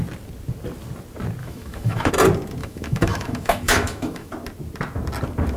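A Maytag top-load washer tipped upright by hand and set down on the floor: several knocks and bumps from the cabinet and its loose parts, the loudest about two seconds in.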